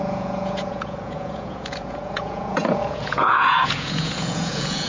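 A knife working a green mango, with a few light clicks and one sharp click a little past halfway, then a short breathy hiss of breath from the man. A faint steady hum runs underneath.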